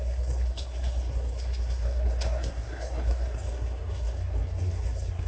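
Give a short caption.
Water running steadily from a handheld shower head, splashing off a wet baby monkey and onto a tiled floor, with scattered drips and small splashes.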